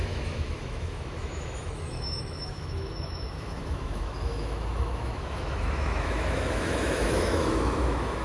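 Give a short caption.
City street traffic noise.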